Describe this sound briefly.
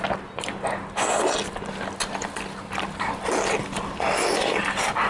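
Close-miked eating of fatty braised intestine in thick sauce: irregular wet biting, sucking and chewing noises with smacks and clicks. A faint steady electrical hum runs underneath.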